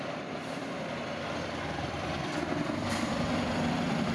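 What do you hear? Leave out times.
Heavy Scania and Volvo lorries driving off one after another, their diesel engines pulling away and the engine note stepping up and down as they accelerate.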